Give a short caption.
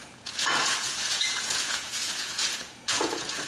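Parchment paper rustling and crinkling as it is handled, with a plastic tortilla press clattering and knocking against a wooden table.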